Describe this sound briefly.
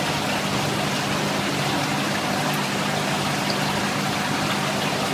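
Marine aquarium's water circulation running: a steady wash of moving water with a low, steady hum from the pump.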